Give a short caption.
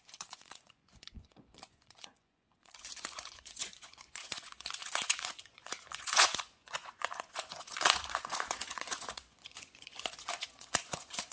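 Shiny foil wrappers of Nestlé Munch wafer bars being cut and peeled open by hand.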